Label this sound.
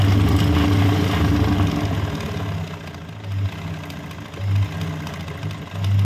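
embroidery machine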